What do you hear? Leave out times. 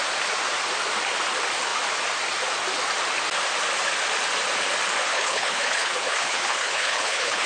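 Steady rush of waterfall water running into a rocky pool, with a few brief louder splashes standing out.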